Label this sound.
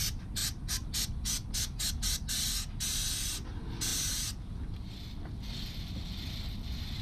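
aerosol spray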